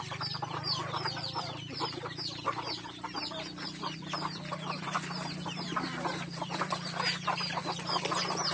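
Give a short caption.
A flock of chickens feeding: constant high peeping from young birds over hens clucking, with scuffling and an occasional flap of wings.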